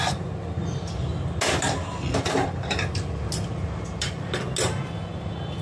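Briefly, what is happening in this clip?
Steel ladle clinking and knocking against a steel pot while serving, about five sharp clinks.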